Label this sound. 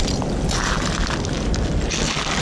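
wind and waves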